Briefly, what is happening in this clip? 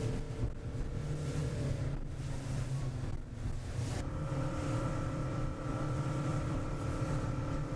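A small motorboat's engine running steadily under way, with water rushing past the hull and wind on the microphone.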